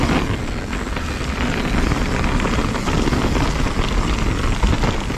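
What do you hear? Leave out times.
Mountain bike riding down a snowy, rough trail: a steady rush of tyre and wind noise, with constant small rattles and knocks from the bike jolting over the ground.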